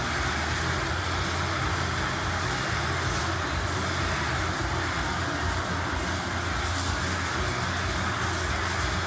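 Motorcycle engines running steadily as riders circle inside a steel-mesh globe of death.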